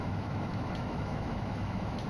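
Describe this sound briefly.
Iwate Galaxy Railway train running at speed, heard from inside the carriage: a steady rush of running noise and wind through an open window, with a few faint clicks.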